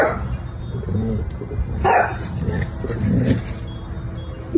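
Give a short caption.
Dog barking in play: short, sharp, high barks in quick runs of several.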